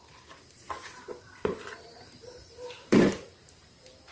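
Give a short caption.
Kitchen clatter from cookware and utensils being handled: a string of light knocks and clicks.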